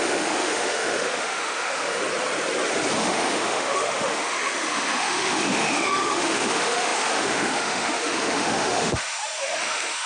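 Shallow surf washing in over sand, a steady rush of water with splashing from feet wading through it. The sound cuts off suddenly with a click about nine seconds in, giving way to a quieter background.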